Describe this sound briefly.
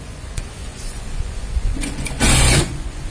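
Electric sewing machine stitching through folded canvas with batting.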